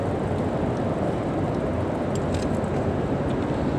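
Steady rushing noise of wind on the camera microphone, with a few faint ticks about two and a half seconds in.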